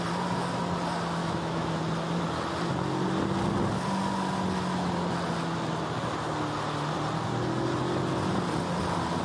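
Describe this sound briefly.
Suzuki GS500E's air-cooled parallel-twin engine running under way, its note falling and rising several times as the rider changes speed and gears.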